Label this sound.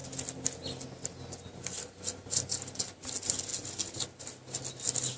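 rodent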